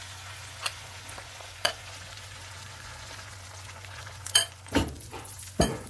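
Omelette mixture of beaten egg and chopped vegetables sizzling in hot oil in a non-stick frying pan, with about six sharp clinks of a metal spoon as it is scraped in and spread, three of them close together near the end.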